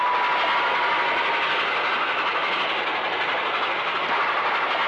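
A steam-hauled passenger train running along the line, making a steady rushing noise. A held high tone fades away over the first two seconds.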